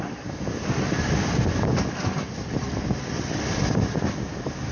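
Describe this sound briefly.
Takeuchi TB290 excavator running steadily as it digs, its diesel engine and hydraulics making a continuous heavy mechanical din.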